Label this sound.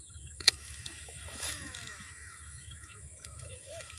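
click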